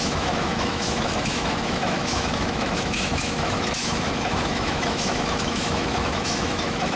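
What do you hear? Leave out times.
Single-cylinder stationary gas engines running together, with sharp exhaust pops at uneven intervals over a steady mechanical clatter.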